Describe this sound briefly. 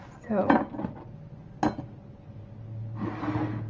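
Handling noises on a kitchen counter as food is laid into a metal loaf pan.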